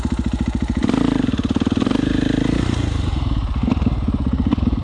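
KTM motorcycle engine running at low revs, then revving up about a second in as the throttle is opened to lift the front wheel into a wheelie, and easing off again about three seconds in.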